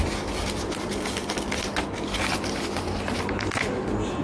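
A folded paper airplane being handled and flipped over: paper rustling and crinkling in short scattered crackles, with a louder crackle a little before the end.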